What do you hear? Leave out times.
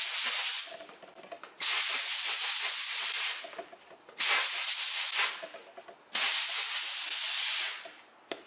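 Compressed-air blower gun blowing dust out of a shop vac's pleated paper filter from the inside out.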